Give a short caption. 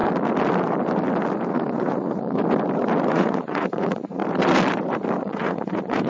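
Wind buffeting the microphone in long, loud gusts.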